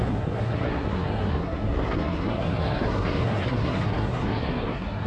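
Motocross bike engine running at speed on a dirt track, heard onboard and largely buried under heavy wind noise on the microphone.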